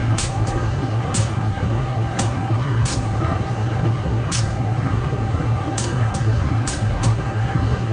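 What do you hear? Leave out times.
Train running slowly along the tracks.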